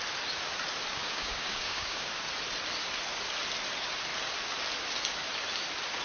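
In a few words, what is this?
rain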